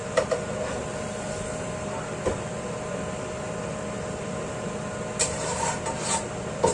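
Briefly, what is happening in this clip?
A metal spatula clinks and scrapes against a non-stick wok and a plate several times while greens are stir-fried.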